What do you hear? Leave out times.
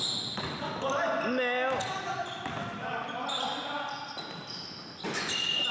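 Indoor basketball game on a wooden court: the ball bouncing and players' voices shouting, echoing in a large hall.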